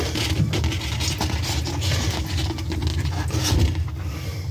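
Inflated latex balloons rubbing and scraping against each other and against hands as they are handled and pushed onto a plastic balloon clip, a run of many short irregular rubbing strokes.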